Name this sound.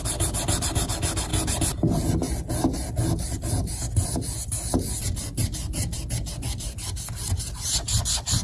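sandpaper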